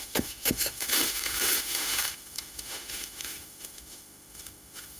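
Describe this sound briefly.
A hand digging tool strikes and scrapes into soil in quick, irregular blows while a wild yam tuber is dug out.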